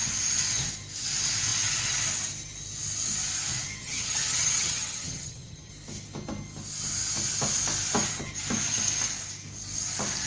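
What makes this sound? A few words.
toy motor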